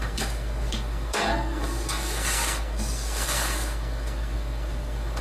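An oven being loaded with a turkey breast in a pan: a few clicks and a sharp clunk about a second in, then two short stretches of scraping noise and a couple more clicks, over a steady low hum.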